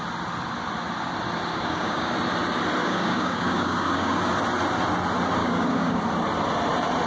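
A motor vehicle going by, its engine and tyre noise growing louder from about two seconds in, with a faint low engine hum in the middle of the stretch.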